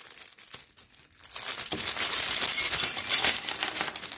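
Thin plastic hardware bag crinkling as it is handled and shaken out, starting about two seconds in, with light clicks of small metal thumb screws.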